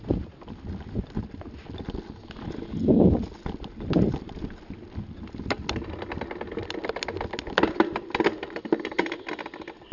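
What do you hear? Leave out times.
Irregular knocks and rattles over a low rumble from travel along a rutted dirt forest track.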